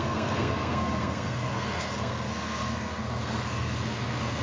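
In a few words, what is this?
freight train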